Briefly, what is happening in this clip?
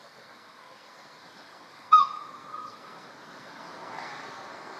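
Steam locomotive whistle.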